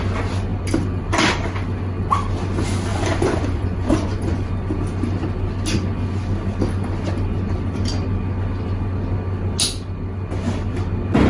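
Backpack being packed by hand: straps and plastic buckles clicking and knocking, with rustling of the pack's fabric, as foam sleeping pads are strapped onto it. There are several sharp clicks, the loudest about a second in and just before the end.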